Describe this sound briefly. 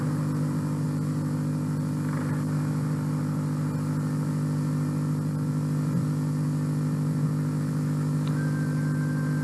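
Steady low electrical hum with hiss on the audio track of old home-video tape.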